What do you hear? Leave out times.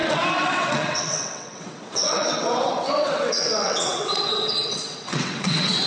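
Basketball being dribbled on a hardwood gym floor, with short high sneaker squeaks and indistinct shouts from players and spectators echoing around a large gymnasium.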